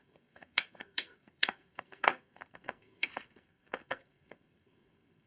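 A spoon clicking and scraping against an enamel plate as a raw egg and seasoning powder are beaten together: a run of sharp, irregular clicks.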